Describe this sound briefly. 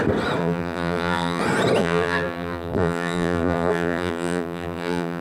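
Radio-controlled monster truck driving and revving on a dirt track, its tyres scrabbling over the dirt, with a few sharp knocks from bumps or landings.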